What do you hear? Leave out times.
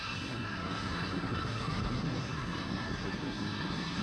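Yak-55 aerobatic plane's nine-cylinder radial engine and propeller running steadily as the plane passes low along the runway, growing gradually louder.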